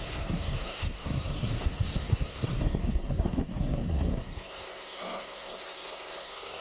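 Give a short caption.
Vacuum cleaner's small brushed motor and fan run on a variac with a high whine.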